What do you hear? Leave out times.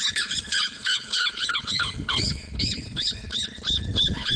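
Red-legged seriemas calling: rapid series of short, loud notes, each run falling in pitch. The calls come in three bouts.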